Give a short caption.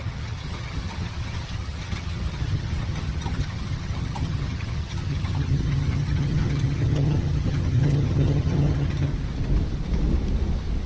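Thunderstorm: steady rain falling, with rolling thunder.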